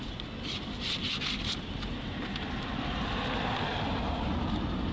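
Street traffic rumble with a little wind on the microphone, swelling about three seconds in as a vehicle passes. Short crisp rustles of paper documents being handled come near a second in.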